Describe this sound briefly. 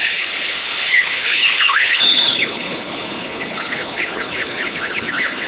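Several wild birds chirping and calling in quick, short notes over a soft background hiss.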